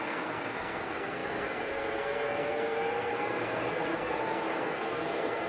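Massey Ferguson tractor driving on the road at speed, heard from inside its cab: a steady engine and drivetrain drone with a faint whine over it.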